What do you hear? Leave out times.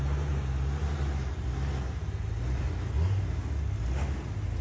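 A Jeep's engine running under load as it drives, a steady low drone that rises and falls a little, with scattered knocks and rattles.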